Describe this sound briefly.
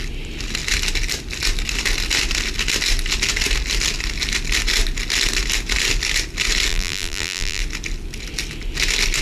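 GAN 11 M Pro 3x3 speedcube turned fast by hand: a dense, rapid run of plastic clicks and clacks from the layers.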